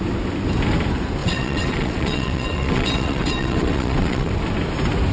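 Hong Kong double-decker tram rumbling and clattering along its rails, while a tram's warning bell rings "ding" about four times in quick succession, starting about a second in.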